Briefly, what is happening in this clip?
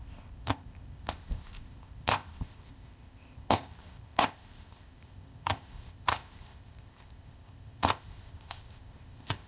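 Thick white slime being poked and pressed by fingers, popping in sharp, separate clicks as trapped air escapes.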